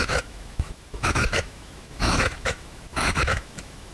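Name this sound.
wood chisel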